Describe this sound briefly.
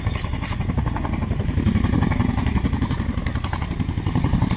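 Inside an MH-47G Chinook's cabin: a loud, steady engine and transmission drone with high whining tones.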